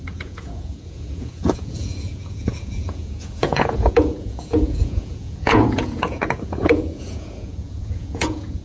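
Hand strokes on the spring-loaded plunger of the fuel pump of an International Type M 3 hp engine, pushed with a wooden dowel to prime it: a series of sharp metallic clicks and knocks, bunched about three seconds in and again about five seconds in, with single knocks near the end. One stroke is the dowel slipping off the plunger.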